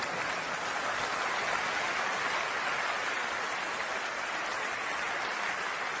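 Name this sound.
audience applause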